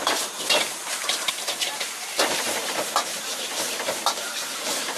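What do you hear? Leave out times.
Egg fried rice being stir-fried in a wok over a high gas flame: a steady hiss of burner and frying rice, with the steel ladle clanking and scraping against the wok at irregular moments, loudest a few times.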